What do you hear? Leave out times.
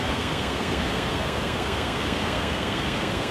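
Waterfall cascading over a series of rock ledges.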